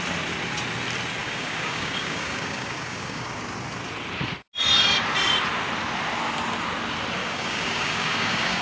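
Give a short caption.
Road traffic noise.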